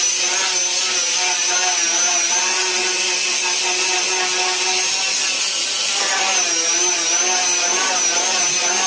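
Electric angle grinder running with its disc pressed against a steel car bonnet, grinding the paint off down to bare metal. Steady high whine that wavers slightly in pitch.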